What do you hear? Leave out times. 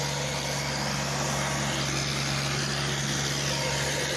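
Compact tractor engine running steadily while its rear rotary tiller and roller churn the soil.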